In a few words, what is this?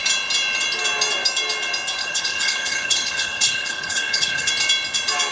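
crossing bell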